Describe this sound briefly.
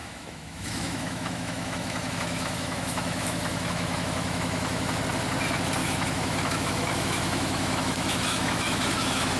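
Chevrolet K5 Blazer's engine running steadily under load on an off-road trail climb.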